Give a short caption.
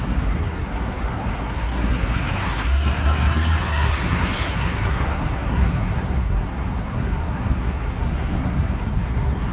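City street traffic: cars and trolleybuses passing on a snowy road, a steady low rumble.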